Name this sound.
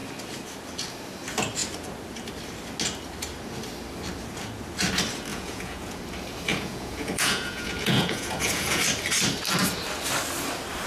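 radiator fitting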